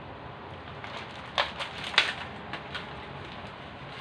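A few sharp clicks from small objects being handled on a kitchen counter, the loudest about two seconds in, over a steady low background hiss.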